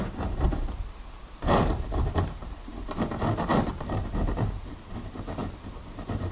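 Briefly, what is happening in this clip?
Pencil scratching across a textured canvas in a series of short sketching strokes, quiet overall.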